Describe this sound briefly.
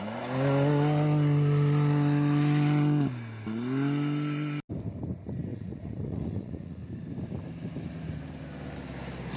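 Rally-raid competition vehicles, a four-wheel-drive rally car and side-by-side buggies, racing on gravel, heard in several shots cut abruptly one to the next. First comes a long steady engine note.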